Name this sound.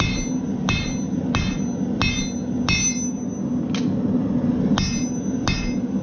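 hammer and anvil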